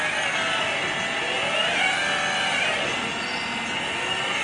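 Dual hydraulic pumps of a 1/12-scale metal Hitachi 360 RC excavator whining steadily, the pitch dipping and rising every second or so as the boom and bucket are worked.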